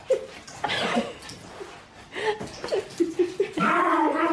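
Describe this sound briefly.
Small fluffy dog's excited play noises, short growls and yips, as it dashes about with a toy.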